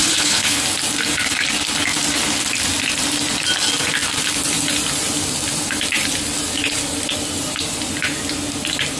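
Batter-coated ivy gourd slices deep-frying in hot oil: a subdued, steady sizzle broken by scattered sharp crackles and pops. The sizzle has come down and the bubbling is light, the sign that the moisture has cooked out and the pieces are crisp and ready to come out of the oil.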